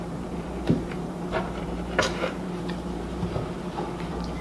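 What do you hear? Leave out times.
A metal measuring cup scooping flour and tipping it into a glass mixing bowl.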